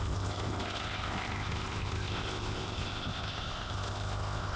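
A farm tractor's diesel engine running steadily at low revs, swelling slightly near the end.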